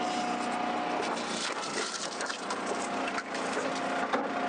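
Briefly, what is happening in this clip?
Eastonmade commercial log splitter forcing northern red oak rounds through its box wedge, the wood cracking and splintering apart.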